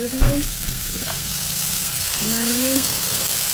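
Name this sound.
grill sizzle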